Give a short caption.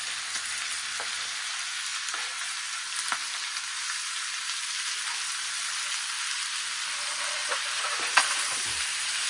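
Pork and aged kimchi sizzling in a frying pan on a portable gas burner while a spatula stirs them.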